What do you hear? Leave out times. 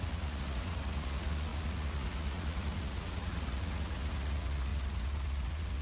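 Oilfield shale shaker running.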